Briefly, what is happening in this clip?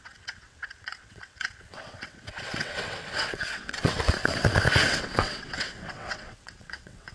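A horse's hooves clip-clopping at a walk on a paved lane, a steady series of sharp clicks.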